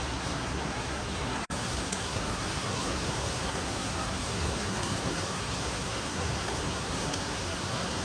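Steady rush of water from the Stillaguamish River, an even hiss with no let-up, broken for an instant just under two seconds in.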